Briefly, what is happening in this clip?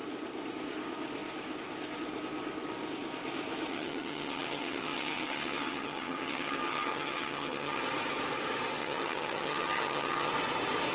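Diesel locomotives of a CN freight train, a GE unit and an EMD SD60F, working as they pass, with a steady high engine whine.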